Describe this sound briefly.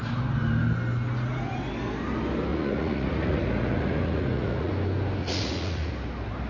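BC Ambulance siren switching between slow wail glides and quick yelp sweeps.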